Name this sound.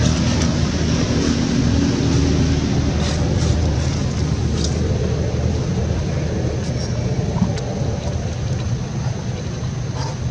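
engine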